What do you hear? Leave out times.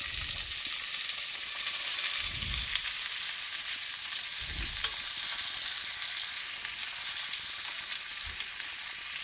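Chopped summer squash pieces going into hot oil and fried onions in a metal pot: a loud sizzle that starts suddenly and keeps on steadily as the vegetables are stirred with a metal slotted spoon.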